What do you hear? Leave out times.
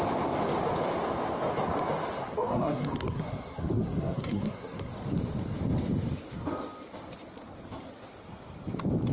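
Southern Class 377 Electrostar electric multiple unit passing through at speed without stopping.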